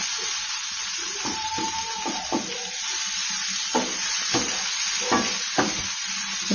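Sliced ivy gourd with onions sizzling in a nonstick frying pan on medium heat, fried dry. A spatula stirs it, giving scattered scrapes and knocks against the pan over a steady hiss.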